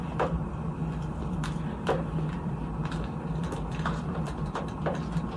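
Scattered light clicks of a plastic Foley urine drainage bag and its tubing being handled and hung on the bed frame, over a steady low hum.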